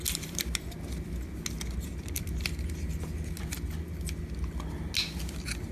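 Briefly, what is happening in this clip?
Plastic action figure being handled and posed by hand.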